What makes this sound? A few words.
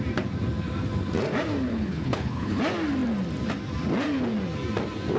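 motorcycle engine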